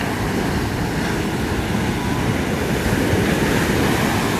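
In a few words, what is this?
ocean waves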